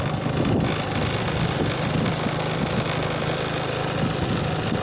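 A small engine running steadily at low revs, a low even hum, with a few soft knocks over it, the loudest about a second in.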